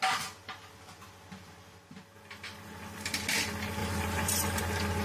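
Glass wok lid knocking against the pan as it is lifted off, with a second, louder clink about three seconds in as it is set down. After that the uncovered pan's simmering grows louder and steady.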